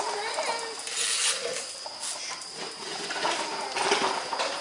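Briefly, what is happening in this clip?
Hand work with a screwdriver on a small Tecumseh engine's carburetor: scattered clicks and knocks of metal tools, with two long stretches of loud rustling noise. A steady high insect drone runs underneath.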